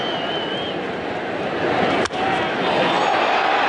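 Ballpark crowd noise, then one sharp crack of a wooden bat hitting the pitched baseball about two seconds in, after which the crowd noise swells.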